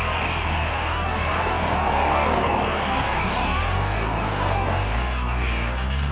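Honda GL1800 Gold Wing's flat-six engine pulling under way, its note rising steadily through the second half as the motorcycle accelerates, over a constant hiss of wind and road noise.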